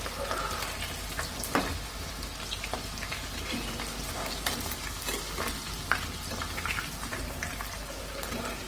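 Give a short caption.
Batter-coated chicken pieces deep-frying in hot oil in a kadai, a steady sizzle, as a steel spatula and wire skimmer scrape and clink against the pan lifting the fried pieces out.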